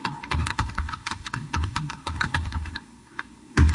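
Computer keyboard typing: a quick run of faint key clicks, then a pause and one louder thump just before the end.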